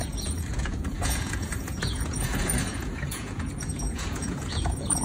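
Border Collie puppies scuffling and playing on a cloth sheet: soft rustling with scattered small clicks, rattles and paw patter.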